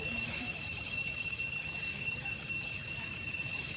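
Cicadas droning steadily at one high pitch, over a low rumbling noise.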